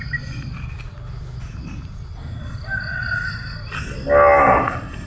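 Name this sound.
animal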